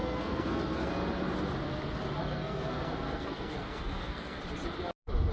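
Street noise of halted traffic on a bridge, a steady rumble of vehicles, with people's voices talking in the background. The sound cuts out completely for a moment near the end.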